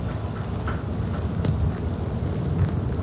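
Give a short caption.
Steady rain, with many small sharp drop ticks over a low rumble.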